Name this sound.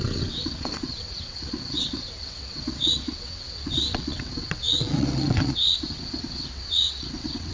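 bison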